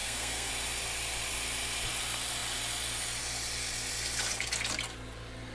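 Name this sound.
pouring water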